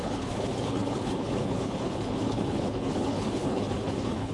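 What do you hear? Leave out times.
Steady low rumble of road and wind noise inside a moving vehicle, picked up by a dash-cam microphone.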